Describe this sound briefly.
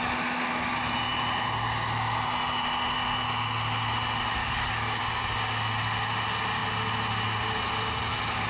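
Electric heat gun blowing steadily, a rush of air over a low hum, shrinking adhesive-lined heat-shrink tubing onto a crimped copper lug on welding cable.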